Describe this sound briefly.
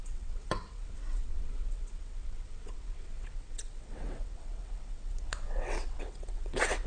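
Close-miked chewing of spaghetti with sausages and melted cheese: irregular wet mouth noises and many small clicks, over a steady low hum.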